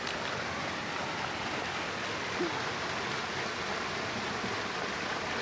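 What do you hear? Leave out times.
Steady rushing water noise throughout.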